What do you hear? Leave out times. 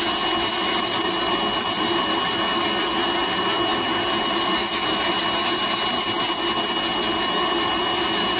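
Podiatry electric nail drill running steadily with a constant high whine, its rotary burr grinding down a thick toenail.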